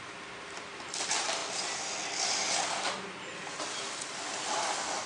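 Rustling and crinkling of a clear plastic blister tray being pulled out of a cardboard toy box, starting about a second in and going on in uneven bursts until near the end.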